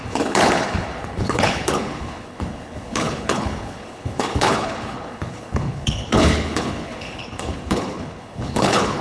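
Squash rally on a glass court: the ball struck by the players' rackets and hitting the court walls. Sharp hits with an echo, about two a second.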